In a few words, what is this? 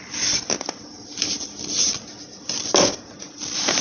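rustling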